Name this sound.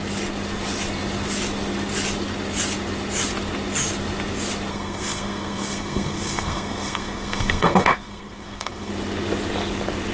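pet brush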